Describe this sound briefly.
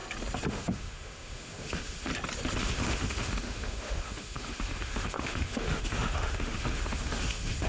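Mountain bike riding down a rough, rooty dirt trail, heard from a camera on the bike: steady tyre and trail noise with frequent knocks and rattles from the bike, over a low rumble of wind on the microphone.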